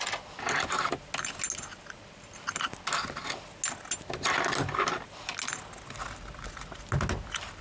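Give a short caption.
Cast-iron bench vise being worked: irregular metallic clinks and knocks as its sliding handle is turned and the steel helmet's top is clamped between wooden blocks in the jaws.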